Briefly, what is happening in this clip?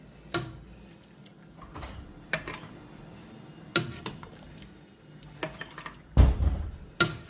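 Metal ladle clinking and knocking against a stone-coated pot and a glass jar while quince pieces and syrup are ladled into the jar.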